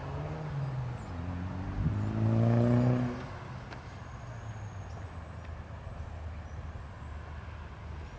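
A motor vehicle's engine passing by, swelling to its loudest about two and a half seconds in and then fading into a steady low rumble.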